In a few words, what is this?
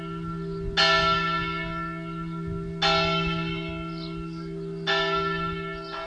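church bell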